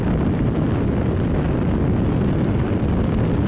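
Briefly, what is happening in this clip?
Loud, steady wind buffeting on the microphone in the open cockpit of a KTM X-Bow at track speed, with the car's engine running beneath it as a dull rumble.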